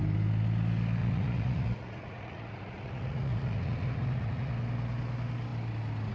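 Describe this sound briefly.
Isuzu Deca six-wheel dump truck's diesel engine running and revving while its hydraulic hoist tips the bed to dump soil.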